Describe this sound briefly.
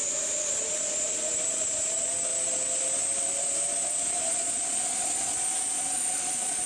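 Electric ducted fans of a Do-31 VTOL RC model running with a high whine.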